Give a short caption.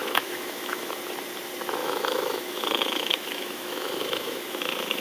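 Domestic cat purring steadily, with a few small clicks from licking catnip off the carpet.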